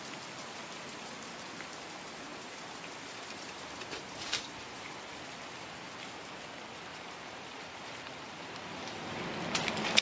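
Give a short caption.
Steady, even hiss much like rain.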